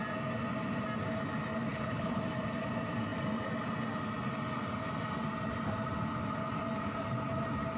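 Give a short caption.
Steady sizzling of kababs deep-frying in a large karahi of oil, mixed with a steady mechanical running hum that holds several unchanging tones.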